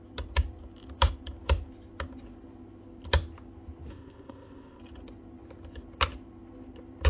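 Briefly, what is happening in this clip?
Irregular light clicks and taps of small parts being handled inside a Makita power tool as its wiring connections are checked by hand, with a faint steady hum underneath.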